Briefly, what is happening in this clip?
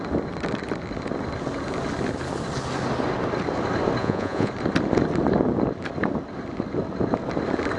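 Bicycle riding on rain-wet city pavement: a steady hiss of tyres on the wet road with wind on the microphone, and scattered clicks and rattles as the bike goes over bumps.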